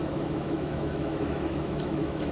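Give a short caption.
Steady low hum and hiss of room background noise, with a few faint ticks.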